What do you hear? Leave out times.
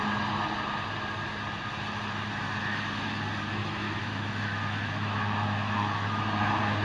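Aérospatiale Super Puma twin-turbine helicopter taxiing, its engines and main rotor running: a steady low hum under a turbine rush.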